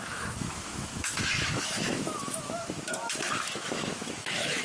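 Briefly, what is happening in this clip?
A metal ladle clinks and scrapes while stirring thick chicken masala in a large iron kadai, with voices in the background.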